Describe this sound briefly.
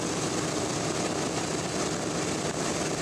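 Radial piston engines of a World War II bomber running steadily.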